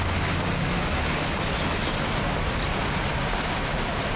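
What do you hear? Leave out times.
City street traffic: a steady hum of cars and vans with the hiss of wind over a handheld camera microphone.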